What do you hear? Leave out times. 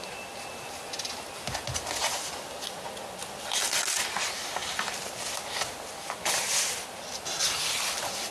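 Pages of a handmade eco-dyed paper booklet being turned by hand: soft paper rustles and light taps.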